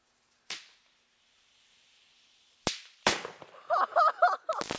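Fireworks packed inside a zucchini going off: a sharp pop, a soft hiss, then two loud bangs about three seconds in, followed by rapid crackling as the zucchini blows apart.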